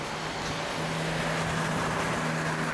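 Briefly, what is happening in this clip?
Road traffic: cars driving past on a town street, tyre noise with a low engine hum that swells and fades.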